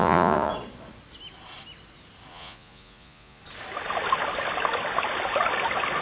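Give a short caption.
Forest ambience.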